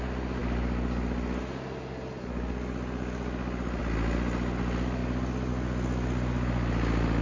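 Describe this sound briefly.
Old crawler bulldozer's engine running steadily under load as the blade pushes snow.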